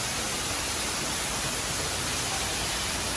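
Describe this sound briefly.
Steady rushing hiss of falling water or spray, as from a greenhouse waterfall or misting system.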